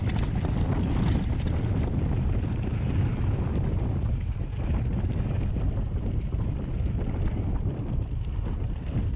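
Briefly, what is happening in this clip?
Wind buffeting the camera microphone over the rumble of a downhill mountain bike's tyres on a dirt trail.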